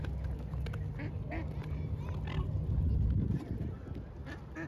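A crowd of mute swans jostling and feeding at close quarters: many short calls, beak clicks and scuffling over a steady low rumble, with a louder low burst of scuffling about three seconds in.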